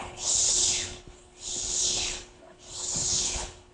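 A person making a soft 'shh' shushing sound three times, about 1.3 seconds apart.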